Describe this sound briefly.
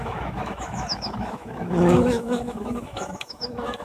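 Honeybees buzzing around a hive.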